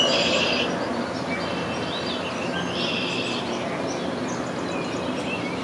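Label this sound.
bird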